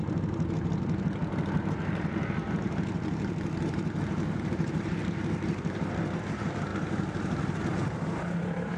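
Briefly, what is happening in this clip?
Stock car's engine running laps around a short oval track.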